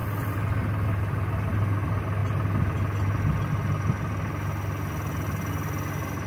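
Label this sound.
tractor engine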